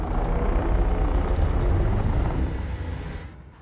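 Deep, low rumble from a film soundtrack, the sound of the giant machine stirring, holding steady and then fading out shortly before the end.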